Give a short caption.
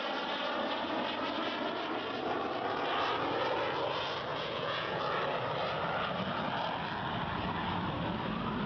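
Jet noise of a JAS 39 Gripen fighter flying a display pass, a loud continuous rush with bands that sweep down and back up in pitch as it passes.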